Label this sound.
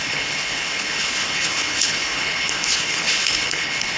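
knitting needles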